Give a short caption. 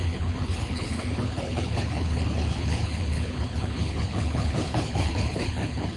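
Open-top coal hopper cars of a CSX freight train rolling past: a steady rumble of steel wheels on rail, with clickety-clack from the wheels crossing rail joints.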